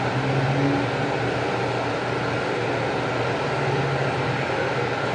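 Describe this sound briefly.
A steady mechanical whirring hum, like a fan running, at an even level throughout.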